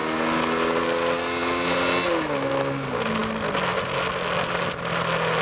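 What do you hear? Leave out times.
Suzuki GS500E's air-cooled parallel-twin engine, fitted with an aftermarket exhaust, running at low revs with a couple of brief blips.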